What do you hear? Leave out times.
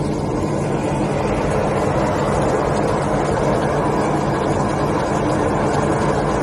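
A backhoe-mounted hydraulic chain saw (Dazzini QST3000D on a Caterpillar 432F2 backhoe loader) cutting into a marble block, over the loader's diesel engine running steadily.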